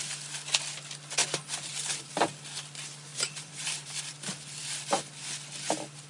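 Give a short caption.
Groceries being handled and set out on a table: plastic bags rustling and items knocked down, as faint scattered clicks and rustles.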